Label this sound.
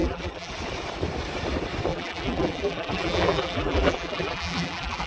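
tractor engine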